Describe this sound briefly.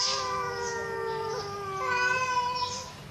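Cats yowling at each other in a territorial standoff through a window grille: three long, drawn-out, slowly wavering calls, at times two voices overlapping.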